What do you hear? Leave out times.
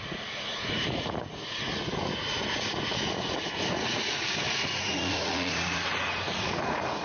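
de Havilland Canada DHC-6 Twin Otter's two PT6A turboprop engines on approach: a steady high whine that grows louder as the aircraft comes in and passes low.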